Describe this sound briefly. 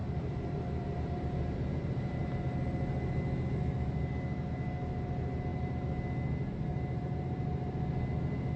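Mercedes-Benz Conecto city bus under way, heard inside the cabin: its OM 457 hLA six-cylinder diesel runs at a steady pace with a low rumble and a steady high whine.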